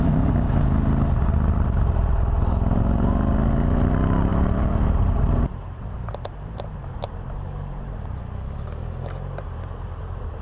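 Adventure motorcycle engine running hard and revving up in pitch as it rides through a shallow river. About halfway through, the sound cuts off suddenly to a quieter, more distant engine with a few sharp clicks.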